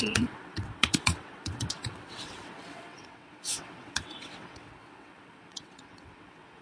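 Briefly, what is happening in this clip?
Typing on a computer keyboard: irregular key clicks.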